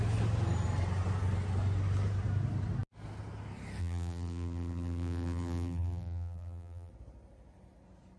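A steady low hum with background noise that cuts off abruptly about three seconds in. Then a motorcycle approaches and passes, its engine growing louder until about six seconds in and then fading away.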